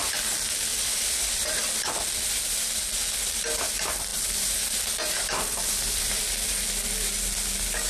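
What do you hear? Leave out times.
Boiled drumstick (moringa) pods and onion frying in an iron kadhai with a steady sizzle.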